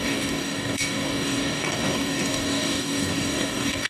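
A sharp metallic click about a second in, then a couple of faint ticks, as a crocodile clip is handled and clipped onto a resistor's terminal; a faint steady hum runs underneath.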